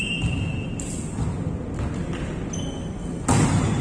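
A volleyball being struck in a rally: a lighter hit about a second in and a hard hit about three and a half seconds in, each ringing on in the echo of the large hall. High squeaks of court shoes on the floor come at the start and near three seconds.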